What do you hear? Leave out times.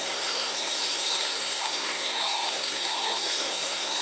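Table saw switched on: the motor starts suddenly with a whine rising as the blade spins up.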